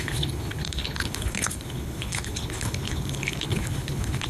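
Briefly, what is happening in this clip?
Two kittens biting and chewing raw whole small fish, an irregular run of sharp crunches and clicks.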